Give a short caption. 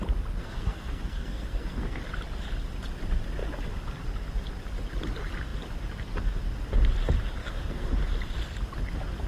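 Kayak paddle strokes dipping and splashing in the water alongside a kayak, irregular and repeated, over a steady rumble of wind on the microphone.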